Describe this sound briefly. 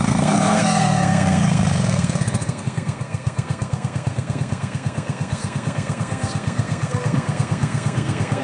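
Honda H'ness CB350's 348 cc air-cooled single-cylinder engine, heard through its long chrome muffler.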